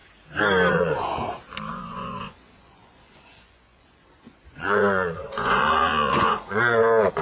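Hippo calf giving moaning distress calls while spotted hyenas bite into it: a pair of calls about half a second in, then another run of calls from about four and a half seconds in, with a quiet gap between.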